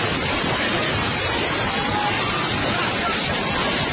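Fast-flowing floodwater rushing steadily, an even, unbroken noise of a muddy river in spate, with faint distant voices of onlookers.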